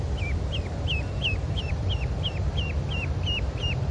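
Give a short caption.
Yellow domestic duckling peeping.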